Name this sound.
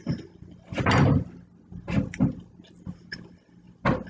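fork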